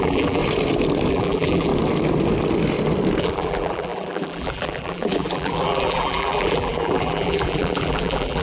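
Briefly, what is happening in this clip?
Mountain bike rolling over a stony dirt and gravel trail: tyres crunching over loose stones, with frequent knocks and rattles from the bike over bumps, under a steady rush of wind on the microphone.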